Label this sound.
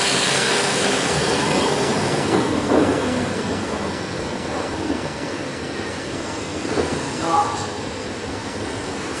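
jigsaw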